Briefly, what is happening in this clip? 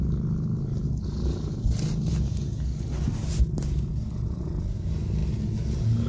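Calico mother cat purring steadily, a low continuous rumble, while her newborn kitten nurses.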